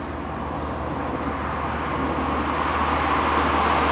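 1985 Renault 5 Turbo 2's mid-mounted 1.4-litre engine and tyres as the car approaches under way, growing steadily louder.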